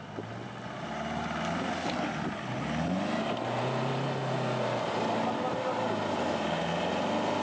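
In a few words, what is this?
4x4 engine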